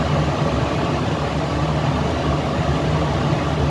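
Steady low mechanical hum with a faint hiss, unchanging throughout, like a motor or fan running.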